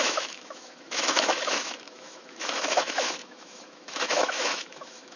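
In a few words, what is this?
grain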